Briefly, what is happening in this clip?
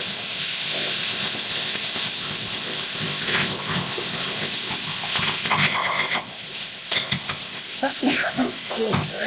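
Food sizzling and frying in several steel skillets on gas burners, with metal tongs and spatulas clicking and scraping against the pans.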